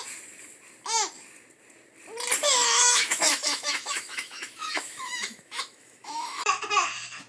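Babies laughing in short repeated bursts, with a longer, louder laugh about two and a half seconds in.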